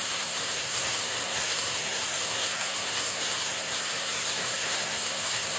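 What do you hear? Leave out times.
Wide, low waterfall pouring over a rock ledge: a steady, loud rush of falling water with a strong hiss.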